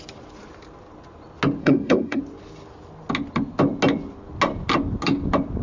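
Sharp metallic clicks and taps in three quick bursts, the last and longest near the end, as the retaining locks on a Lada's front brake caliper are snapped shut.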